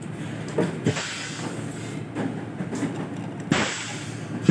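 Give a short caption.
PET bottle blow moulding machine at work.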